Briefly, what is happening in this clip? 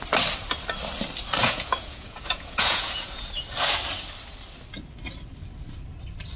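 Digging spade striking into hard soil.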